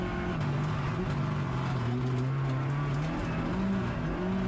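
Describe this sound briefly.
Rally car engine heard from inside the cockpit at full competition pace.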